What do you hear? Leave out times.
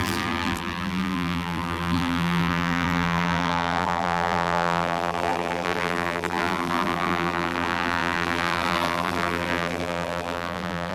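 Tractor engine running steadily under load while a rear-mounted mulching mower chops through tall grass, giving a constant rushing hiss over the engine.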